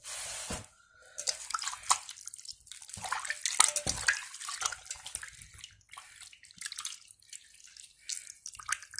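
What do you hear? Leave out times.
Hands rubbing and squeezing raw mutton pieces in water in a steel bowl: irregular splashing and dripping.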